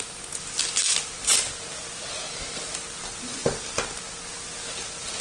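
Plastic bag and foam wrap crinkling as a computer speaker is pulled out of its packaging, with a few light knocks and one louder thump near the end.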